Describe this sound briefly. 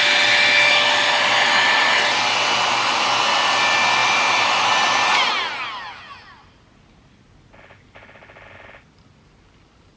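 Airwrap-style hot-air styler with a curling barrel attachment, its fan blowing steadily with a faint whine.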